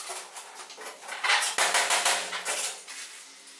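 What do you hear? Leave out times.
A cordless drill driving screws through the gypsum ceiling board into the metal frame, in about fifteen short bursts of rattling clatter with brief pauses between.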